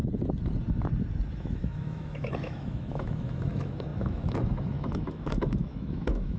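Wind buffeting the camera microphone and tyre rumble from a bicycle being ridden on a tarmac road, with irregular sharp clicks and rattles throughout.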